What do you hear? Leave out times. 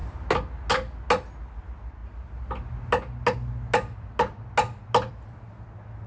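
Hammer striking metal in rows of quick blows, each with a short metallic ring: four blows, a pause, seven more.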